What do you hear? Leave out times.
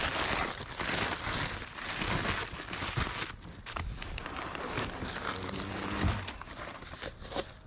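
Crumpled newspaper packing rustling and crinkling in a cardboard box as hands dig through it.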